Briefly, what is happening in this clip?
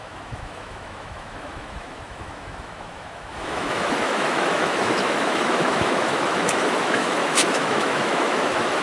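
Shallow rocky creek running over stones, a steady rush of water.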